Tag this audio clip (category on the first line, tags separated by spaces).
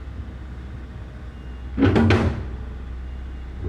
Soundscapes > Urban
machinery beeps vehicles field recording ambience wind construction